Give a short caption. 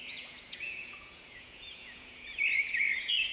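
Birds chirping and twittering in repeated bursts of short high notes, over a faint steady low hum.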